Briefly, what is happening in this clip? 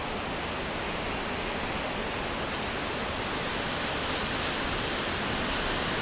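Steady wind, an even hiss that holds level with no gusts.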